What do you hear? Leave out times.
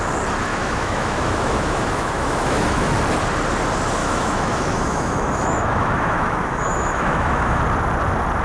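Paramotor engine and propeller in flight, heard over wind rushing on the microphone.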